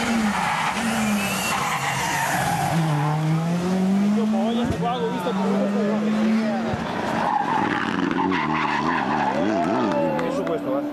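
Rally car engines at full throttle through a stage, the engine note dropping and climbing repeatedly as they shift gears, with tyre noise on the tarmac.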